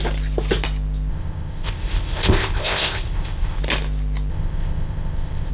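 Soft rustling and a few light clicks as shopping items are rummaged through, with the rustling strongest in the middle, over a steady low hum.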